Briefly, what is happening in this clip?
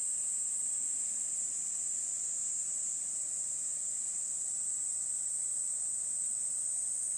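Cicadas buzzing in a loud, steady high-pitched chorus.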